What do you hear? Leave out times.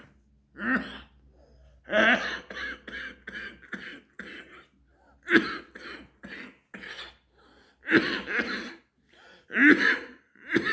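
A man coughing and clearing his throat over and over in short voiced bursts, right after drawing on a cigarette.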